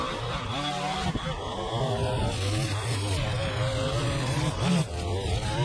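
Gas-powered string trimmer running steadily, its engine pitch wavering as the line cuts grass along a concrete edge.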